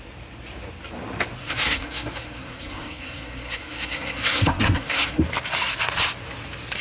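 Soft rustling and papery scraping of ink swatch cards being searched through and handled, with a couple of light knocks about four and a half seconds in.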